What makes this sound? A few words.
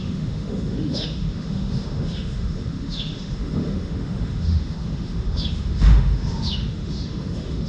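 bird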